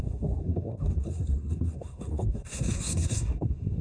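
Fingers scraping and brushing damp sand aside in short, irregular gritty strokes, clearing around a buried selenite crystal. A brief hiss comes near three seconds.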